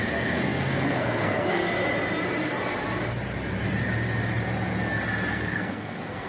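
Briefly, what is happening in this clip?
Heavy log truck's diesel engine working as it pulls a loaded log trailer along a muddy track, the engine note rising and falling, with wavering high-pitched metallic squeals from the rig.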